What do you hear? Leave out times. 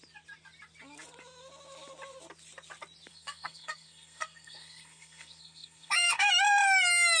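Ko Shamo bantam chickens calling: two short, moderate calls.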